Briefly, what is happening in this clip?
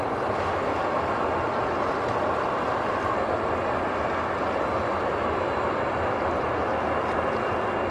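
Steady rushing machinery noise of a passing Murasame-class destroyer heard across the water, even and unbroken, with a low hum underneath.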